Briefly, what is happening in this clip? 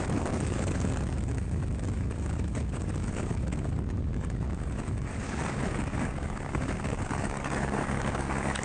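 Helicopter in flight, heard from a camera aboard.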